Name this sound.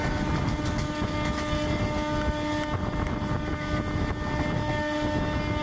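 train horn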